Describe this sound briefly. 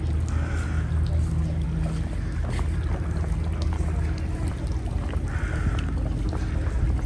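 Outdoor ambience: a steady low rumble with the faint voices of people in the distance.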